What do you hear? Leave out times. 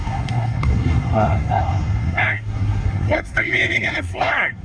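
A vehicle engine running close by.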